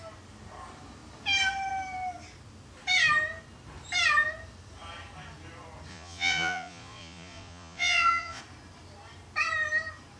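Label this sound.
cat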